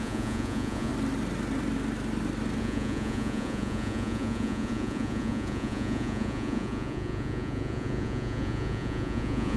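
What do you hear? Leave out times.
Cub Cadet 1650 garden tractor's single-cylinder Kohler engine running steadily under load with the mower blades engaged, cutting tall grass.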